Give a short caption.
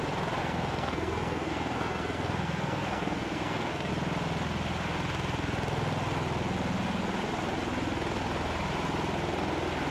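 MV-22 Osprey tiltrotor hovering in helicopter mode, its twin proprotors and turboshaft engines making a loud, steady noise with a low throb underneath.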